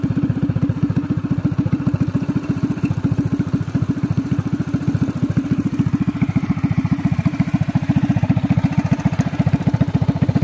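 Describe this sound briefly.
Modified Predator 212cc single-cylinder engine with a header exhaust, on a Doodlebug mini bike, idling steadily with a rapid, even exhaust beat after the burnout.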